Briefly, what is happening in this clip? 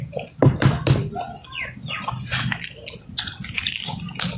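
Balut eating at a table.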